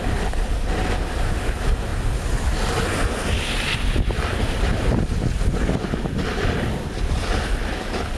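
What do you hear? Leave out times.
Wind buffeting the camera's microphone: a loud, steady rumbling rush.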